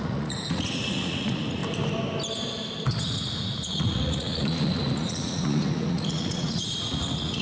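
Indoor basketball game: the ball bouncing on a hardwood court and sneakers squeaking in short high-pitched chirps, in a large echoing sports hall.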